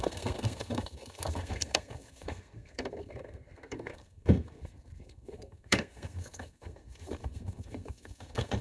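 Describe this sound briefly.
Small waves lapping against the side of an aluminium boat, with wind rumbling on the microphone and a few sharp knocks now and then.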